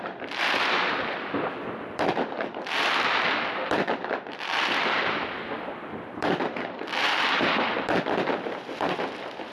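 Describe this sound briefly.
Aerial fireworks going off in a continuous barrage.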